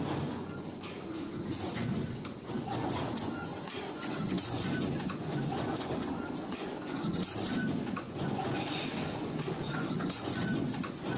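Automatic cable crimping and heat-shrink tube insertion machine running: repeated mechanical clacks and knocks over a steady machine noise, with a high whine through the first half.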